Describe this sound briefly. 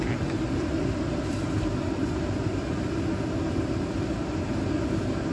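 Steady low rush of gas stove burners running under a wok of heating oil and a steamer pot.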